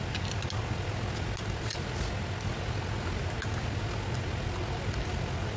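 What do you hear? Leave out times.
A few light, sharp clicks and taps of small metal airgun parts and tools being handled.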